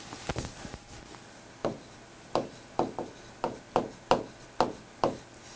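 Pen writing on an interactive display board: a run of about ten short, sharp taps and scrapes over some four seconds as the strokes land on the hard screen.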